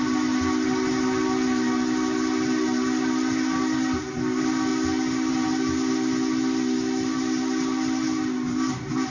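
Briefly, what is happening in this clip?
Steam locomotive 1309, a C&O 2-6-6-2 Mallet, working hard up a grade with loud chuffing exhaust and hissing steam.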